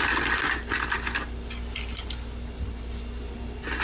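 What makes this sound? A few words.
paper rustling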